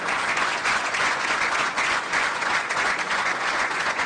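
A large crowd applauding: dense, steady clapping.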